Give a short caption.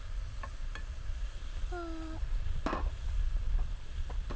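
Vegetables sizzling as they are stir-fried in a nonstick frying pan on a camp stove, with a few sharp clicks of the utensil against the pan.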